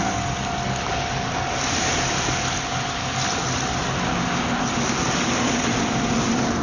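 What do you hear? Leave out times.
Seaside ambience: a steady rush of wind and water along a seawall.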